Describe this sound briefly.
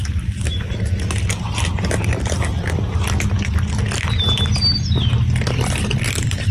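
Several cats chewing dry kibble: a dense, uneven run of quick crisp crunches.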